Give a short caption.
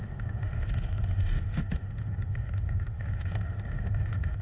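Riding noise on a bicycle-mounted action camera: heavy wind rumble on the microphone over steady road noise, with many small clicks and rattles throughout.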